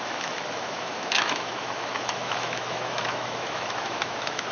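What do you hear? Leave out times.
A small brook running steadily over stones.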